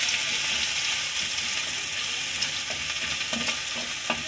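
Garlic paste and panch phoron sizzling in hot mustard oil in a metal kadhai as a wooden spatula stirs them, with a few light knocks of the spatula against the pan near the end.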